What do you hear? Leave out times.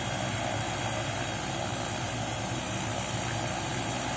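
MD 500E helicopter's Allison 250 turboshaft engine running on the ground, its main rotor turning slowly, with a steady high turbine whine over the engine noise. It grows gradually louder.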